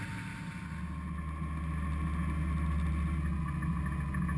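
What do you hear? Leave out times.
Yanmar 370 hp V8 diesel of a motorboat running at speed, a steady engine drone over water rushing past the hull.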